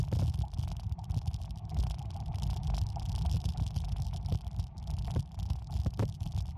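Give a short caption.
Mountain bike rolling over a gravel road: wind buffeting the microphone as a loud, steady low rumble, with frequent short clicks and rattles from the tyres on gravel and the bike over the bumps.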